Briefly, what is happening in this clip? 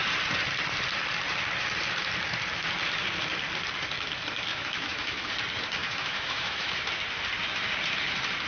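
Rivarossi HO scale 0-8-0 model steam locomotive running along the track: the steady whirring, hiss-like running noise of its small motor and wheels.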